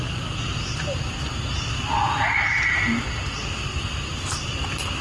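Steady chorus of insects such as crickets or cicadas. A single short, higher-pitched call stands out about two seconds in.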